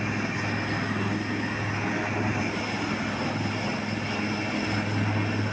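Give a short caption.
HAL Dhruv ALH Mk III naval helicopter running on the ground with its rotor turning: steady rotor and twin-turboshaft engine noise, with a thin high whine over it.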